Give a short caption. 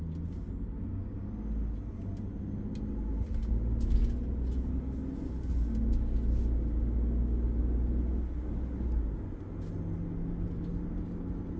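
Ford-based camper van driving on city roads: a steady low rumble of engine and road noise with a wavering engine hum that swells now and then, and scattered short knocks and rattles.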